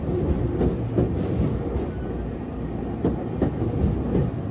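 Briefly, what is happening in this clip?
An electric train passing slowly at close range, its wheels clacking irregularly over rail joints and points.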